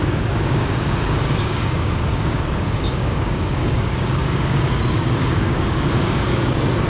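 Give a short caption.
Steady road traffic noise from dense city traffic: a continuous low rumble of engines and tyres, with a few faint short high tones.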